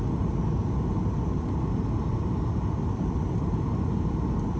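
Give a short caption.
Steady low roar inside the cabin of a Boeing 737-800 on approach: its CFM56-7B turbofan engines and the rush of air over the wing with its flaps extended.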